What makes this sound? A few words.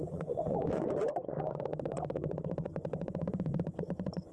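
water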